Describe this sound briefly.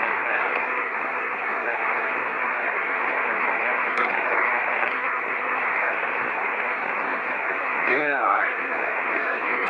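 CB radio tuned to lower sideband putting out steady, band-limited static hiss through its speaker.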